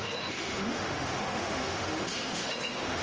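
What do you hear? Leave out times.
Continuous mechanical clatter and clinking of running machinery.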